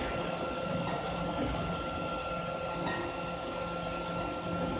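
Steady running noise of a steel round bar induction heating line: roller conveyor and feed rollers carrying hot bar stock, with a rattling rumble and a steady high whine.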